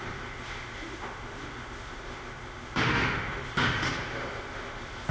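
Volleyball being struck by players' hands and arms in a rally: a sharp smack about two and a half seconds in, a lighter one a second later and another near the end, each echoing around the gym.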